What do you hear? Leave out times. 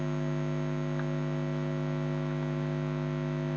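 Steady electrical mains hum: several constant tones stacked one above another, unchanging throughout.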